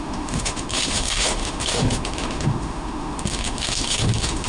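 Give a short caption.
Trading-card packs in shiny foil wrappers being torn open one after another.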